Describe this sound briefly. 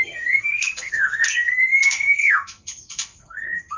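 White-rumped shama (murai batu) calling over and over.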